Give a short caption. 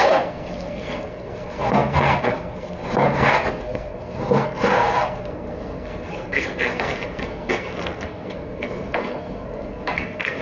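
Knife cutting and scraping meat off lamb rib bones on a wooden cutting board, with scattered sharp knocks of the blade and bones against the board.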